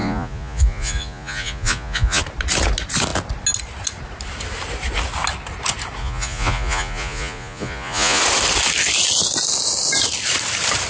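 Small twigs and fluffy tinder being handled with a run of sharp clicks, snaps and rustles. About seven and a half seconds in comes a hissing rush lasting about three seconds as the tinder is lit and flares up under a teepee of sticks.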